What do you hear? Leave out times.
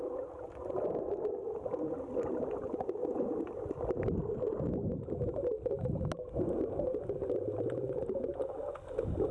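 Muffled underwater water noise recorded with the camera held below the surface: a steady gurgling rush that swells and dips, with faint scattered crackles.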